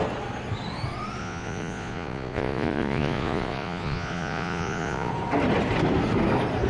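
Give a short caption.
Several electric Traxxas Slash RC short-course trucks racing: their motors whine, rising and falling in pitch as they speed up and slow down. Sharp clattering knocks break in a few times.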